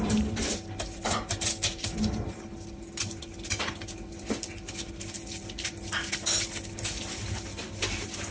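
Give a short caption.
Kitchen knife filleting a whole mulloway on a plastic cutting board: irregular scraping and crackling strokes as the blade slices through the scaly skin and flesh, with sharp clicks where it meets bone or taps the board. A faint steady hum runs underneath.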